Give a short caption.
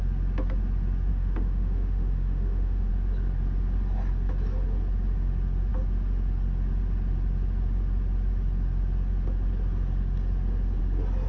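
Steady low hum of a semi-truck's diesel engine idling, heard from inside the cab. A spoon scraping and tapping in a metal saucepan makes occasional light clicks.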